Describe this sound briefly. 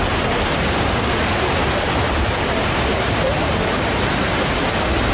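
Steady rushing noise of floodwater flowing down a street and swirling around the legs of people wading through it.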